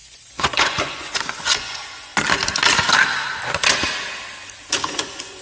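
Handling noise: sharp rustles and clicks in four or five quick clusters, like long hair and jewellery being handled close to the microphone. A steady held tone comes in near the end.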